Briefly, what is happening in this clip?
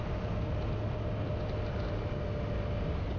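Motorcycle on the move: a steady low rumble, with the engine note faintly rising and falling as the revs change.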